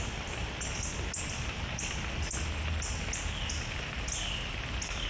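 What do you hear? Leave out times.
Woodland evening ambience.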